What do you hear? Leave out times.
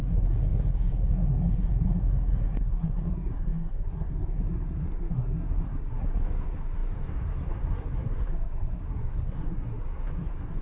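Cabin sound of a 2005 BMW X5 4.4i's V8 engine and road noise while driving.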